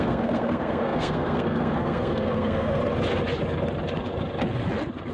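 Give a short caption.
Large truck's engine idling steadily close by, with some wind rumble on the microphone.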